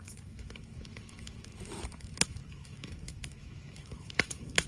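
Crunching and chewing of a charred, salt-dried capelin bitten whole, bones and all, with a few sharp crunches, the loudest about two and a half seconds in and two more past four seconds.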